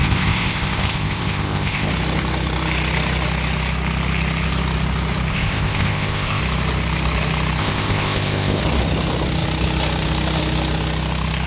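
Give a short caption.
DR Power lawn and leaf vacuum's gas engine running steadily while its wide intake hose sucks alpaca manure pellets off bare dirt.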